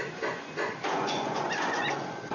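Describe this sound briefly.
Irregular knocks and clatter of wood and metal as a large timber beam is wedged and shifted on blocks in a sawmill.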